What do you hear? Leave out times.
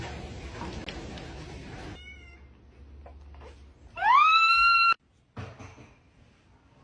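Domestic cat meowing.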